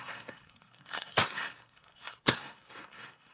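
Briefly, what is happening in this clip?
Clear plastic saree packets crinkling and rustling as they are handled and dropped onto a pile.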